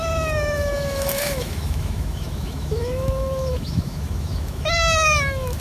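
A cat meowing three times in long, drawn-out calls, the first and last sliding down in pitch.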